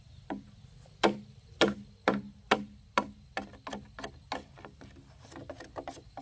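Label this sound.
hand tool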